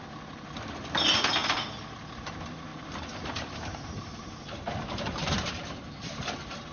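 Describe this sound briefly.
Heil Rapid Rail side-loader garbage truck with a natural-gas engine working its automated arm to empty a recycling cart.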